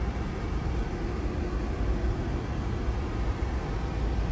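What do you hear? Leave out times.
Road noise inside a moving car's cabin at highway speed: a steady low rumble of tyres and engine.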